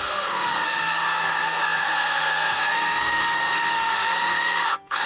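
Small cordless electric screwdriver driving a screw through a thermostat mounting plate into a wall panel. It gives a steady motor whine that shifts in pitch a couple of times as the screw bites. The whine stops about four and a half seconds in, followed by a short final burst.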